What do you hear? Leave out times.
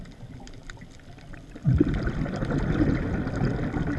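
Scuba diver breathing through a Scubapro MK25/S600 regulator underwater.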